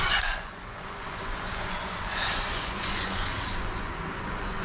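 Clothing rustling and boots scraping on rock as a person crawls into a low cave opening, with a short click about half a second in, over a steady low rumble.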